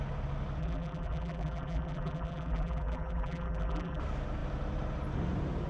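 Semi-truck diesel engine idling steadily, a low, even hum.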